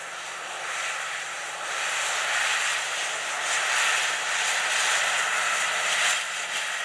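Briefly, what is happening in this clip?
Close-up hiss and rattle of a disk ripper's disk gangs slicing through corn stalks and soil.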